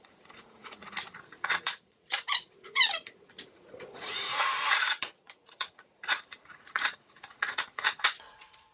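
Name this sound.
drill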